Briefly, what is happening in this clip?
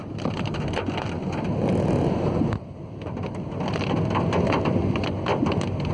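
Car driving in monsoon rain, heard from inside: rain hitting the car and tyres hissing on the wet road, a dense crackling noise that drops away sharply for a moment a few times.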